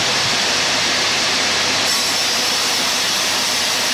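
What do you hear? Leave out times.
Sawmill band saw ripping a teak plank, a loud, steady, even rush of cutting noise that holds the same level throughout.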